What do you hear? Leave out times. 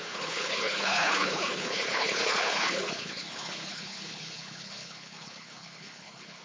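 A motor vehicle passing by.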